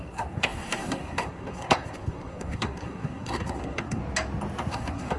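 Irregular metallic clicks and taps of a wrench working a crusty power steering line fitting on the steering gear loose.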